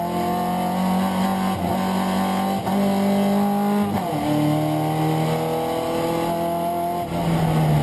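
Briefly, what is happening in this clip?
A VW Fusca (Beetle) race car's air-cooled flat-four engine at racing speed, heard from inside the cabin. Its note climbs as the car accelerates and drops sharply at each gear change, several times over.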